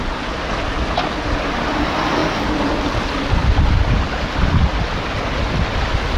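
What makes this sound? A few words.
car traffic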